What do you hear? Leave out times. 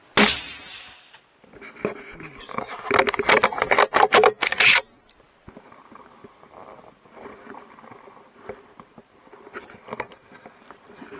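Two suppressed .223 bolt-action rifle shots, each a sharp crack with a short tail.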